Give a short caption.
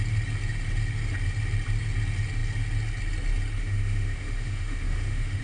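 Small airplane's engine and propeller running at low power while the plane taxis, heard through a wing-mounted camera: a steady low drone.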